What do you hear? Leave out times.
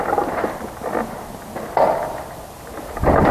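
Scuffing footsteps on gritty concrete floor and stairs, with rustling of clothing and gear.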